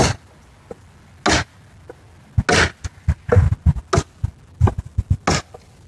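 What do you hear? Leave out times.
Schrade SCHF45 fixed-blade chopping knife hacking into a thick branch.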